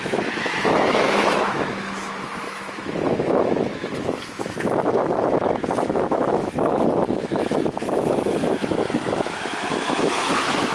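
Wind rushing over the microphone of a camera carried along on a moving bicycle, the rush swelling and easing.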